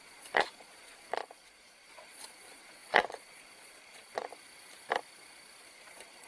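Thick paper pages of a paperback colouring book being turned by hand: about six short, sharp flaps of paper at irregular intervals that stop about five seconds in.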